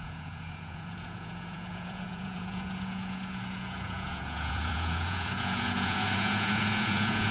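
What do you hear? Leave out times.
John Deere 6210R tractor's six-cylinder diesel running steadily while pulling a Pöttinger Terradisc 4000 disc harrow through the field.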